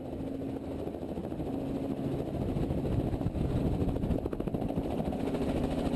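Helicopter engine and rotor running with a steady low drone, growing steadily louder as power comes up to lift off from the ramp.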